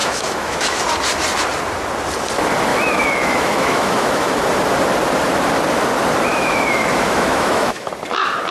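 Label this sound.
crow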